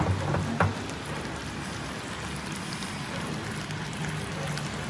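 Sugar-and-water syrup boiling in an aluminium wok over a gas burner, a steady fine crackle of small bubbles popping as it cooks down toward caramel. A couple of sharp knocks in the first second.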